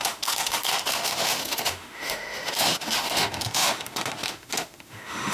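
Clear protective plastic film being peeled off the screen of a Feelworld FW759 camera monitor: a rapid crackling of clicks, coming in a few bursts as the film pulls free.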